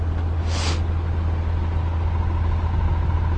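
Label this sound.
engine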